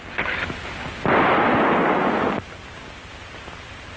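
A rapid volley of revolver gunfire, about a second and a half of shots run together into one loud burst that stops abruptly.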